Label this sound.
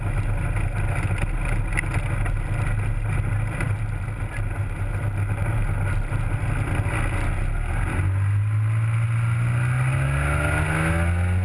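ultralight engine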